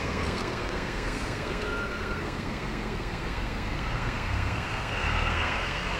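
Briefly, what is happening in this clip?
Grout-injection machinery running steadily: a low rumble under a hiss.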